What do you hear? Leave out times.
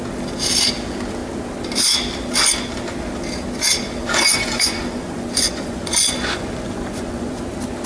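Steel bricklaying trowel tapping a cut brick into place in a brick arch: scattered sharp taps.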